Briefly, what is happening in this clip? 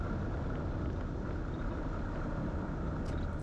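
A road vehicle driving along a paved street: steady low engine and road rumble with a constant hum, and a few faint ticks.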